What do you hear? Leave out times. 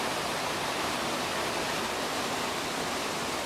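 Water rushing steadily down a narrow stone-walled canal and spilling over a small weir, a continuous hiss with no break.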